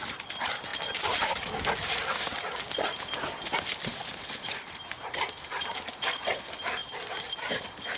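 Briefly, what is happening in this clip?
Two dogs, a golden retriever and a yellow Labrador-type dog, play-fighting: dog vocalizations over scuffling paws in dry leaves and mud.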